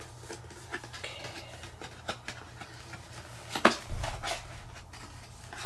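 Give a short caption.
Plastic shrink wrap being picked at and peeled off a cardboard booster box: scattered, irregular sharp crinkles and snaps.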